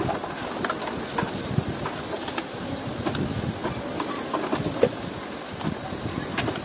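Water sloshing in a plastic tub and a brush scrubbing the hand beater's plastic housing parts, with scattered small knocks of plastic against plastic.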